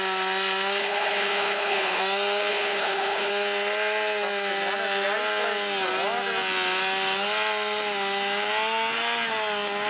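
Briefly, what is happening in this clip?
Gasoline chainsaw running under load while cutting through thick lake ice, its engine pitch rising and falling in a slow, repeated rhythm as the bar is worked through the cut.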